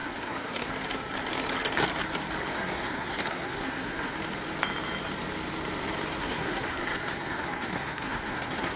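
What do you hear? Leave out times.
Electric hand mixer with twin beaters whipping egg whites to a foam in a glass bowl.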